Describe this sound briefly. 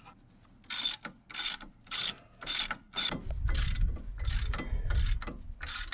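Hand ratchet wrench driving in brake caliper bolts.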